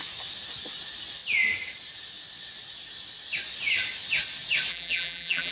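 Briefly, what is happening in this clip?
Bird calling in short notes that slide downward.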